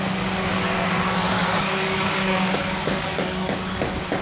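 Metabo random orbital sanders running steadily on teak boards, a continuous buzzing drone. In the second half a regular tapping joins in, about three taps a second.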